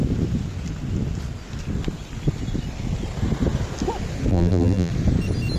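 Wind on an outdoor camera microphone, an uneven low rumble with scattered soft knocks.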